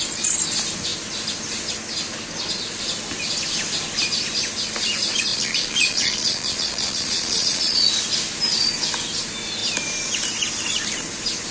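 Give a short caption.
Small birds chirping now and then over a faint steady hum.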